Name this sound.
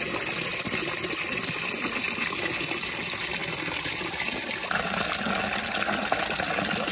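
pouring water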